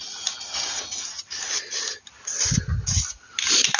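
Aerosol spray paint can hissing in several short bursts as black paint is sprayed onto a steel running board. A brief low thud comes about three seconds in.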